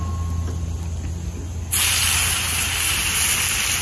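Thin, flour-dredged filet medallions hitting a hot, oiled Camp Chef flat-top griddle: quiet at first, then about two seconds in a loud sizzle starts suddenly and keeps going.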